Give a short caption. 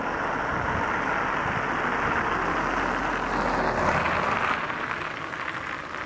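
Small Volkswagen van driving past close by and over the level crossing.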